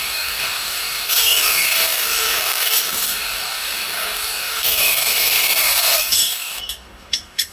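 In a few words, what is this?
bench grinder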